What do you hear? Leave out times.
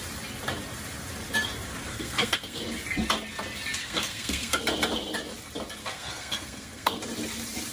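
Stir-frying in two steel woks: oil sizzling around eggplant and around noodles being crisped, with frequent sharp metal clanks and scrapes as a ladle and spatula strike and stir in the woks.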